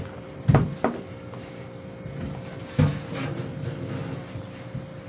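A spatula knocking and scraping against a wok while it turns chicken pieces simmering in sauce. The loudest knock comes right at the start and a few lighter ones follow, over a faint simmer and a faint steady hum.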